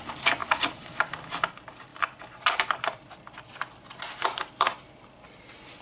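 Screwdriver backing a screw out of a plastic radiator-fan shroud: a run of small sharp clicks and scrapes as the screw turns and the wiring-harness clip comes free, dying away in the last second or so.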